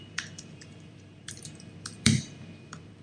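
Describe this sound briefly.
Irregular clicks and taps of a computer keyboard and mouse, about ten in all.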